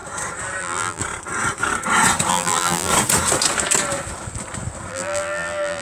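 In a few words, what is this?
horse hooves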